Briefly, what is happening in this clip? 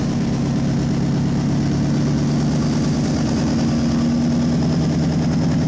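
Scania 142's 14-litre V8 diesel engine running steadily, heard from inside the cab.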